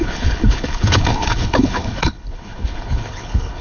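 Knocks and clatter of fishing gear and footsteps on a bass boat's deck as a rod is set down and the landing net is grabbed: a run of sharp knocks and clicks, the heaviest thump about two-thirds of a second in and a last sharp click just past two seconds.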